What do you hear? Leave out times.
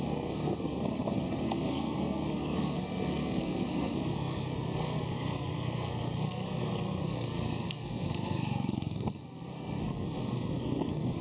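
Motorcycle engine running steadily while riding along a road, heard from on the bike.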